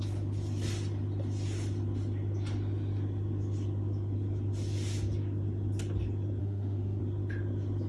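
Steady low hum of running aquarium equipment, with soft hissing water noise rising and falling every second or so.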